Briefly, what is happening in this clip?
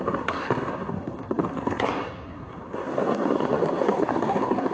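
Skateboard wheels rolling over brick pavers, the rumble swelling and fading as the boards pass. Sharp clacks of the boards popping and landing tricks come again and again throughout.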